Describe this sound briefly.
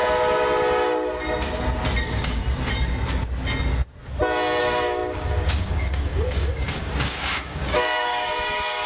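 CSX diesel locomotive passing.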